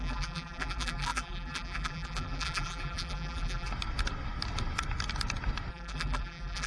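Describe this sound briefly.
Wind rumbling over the microphone of a moving motorcycle in the rain, with fast irregular ticks of raindrops hitting the camera and a faint steady whine underneath.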